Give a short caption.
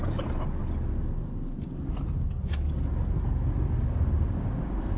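Steady low road-and-engine rumble of a car driving along the road, with a few faint ticks.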